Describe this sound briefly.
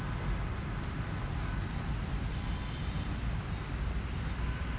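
Outdoor city ambience: a steady low rumble with no single sound standing out.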